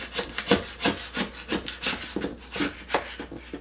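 Old wooden backsplash board being pried off the wall with a crowbar: a quick, irregular series of short wooden scrapes and creaks, about three a second.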